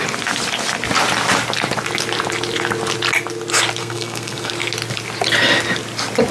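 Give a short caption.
Husky–Malamute puppies eating water-softened kibble from a plate: a busy, continuous patter of small chewing, smacking and lapping clicks.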